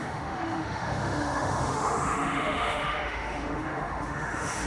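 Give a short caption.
Roadside traffic noise.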